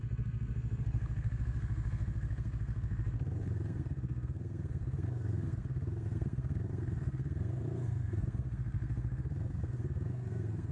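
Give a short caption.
CFMoto NK400 parallel-twin engine idling steadily through an aftermarket Akrapovic twin-pipe slip-on exhaust.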